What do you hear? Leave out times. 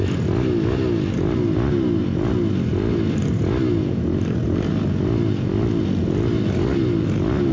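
A pack of small single-cylinder four-stroke minibike engines, the rider's own Ohvale 110 among them, idling and blipping on the starting grid.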